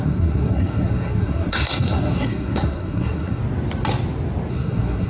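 Kick scooter wheels rolling on concrete with a low steady rumble, broken by a few sharp metallic clacks from the scooter: two close together about two seconds in and one about four seconds in.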